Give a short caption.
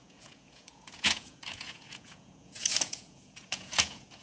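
Plastic computer keyboard case being handled and fitted back together.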